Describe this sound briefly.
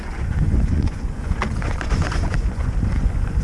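Wind buffeting the microphone over the rolling of mountain bike tyres on a dirt singletrack, with the bike rattling and clicking over small bumps.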